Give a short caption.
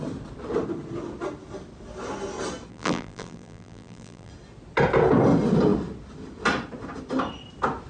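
Wooden boards of a stand being handled and shifted.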